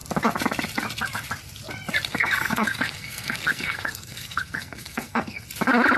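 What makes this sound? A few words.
duck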